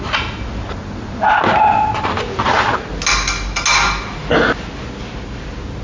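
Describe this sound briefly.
Small steel valve parts of a vintage Vespa rear shock absorber being handled and set down on a cardboard-covered workbench: a string of light metallic clicks and clinks.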